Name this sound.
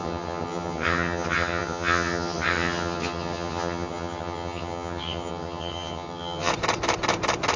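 camera shutter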